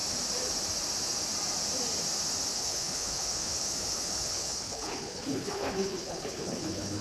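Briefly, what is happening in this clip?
A steady, shrill chorus of summer cicadas in the trees. It drops out and changes level abruptly several times.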